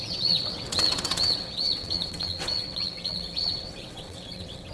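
Newly hatched chicks peeping: a fast run of short, high, arched peeps, several a second, thinning out over the last couple of seconds.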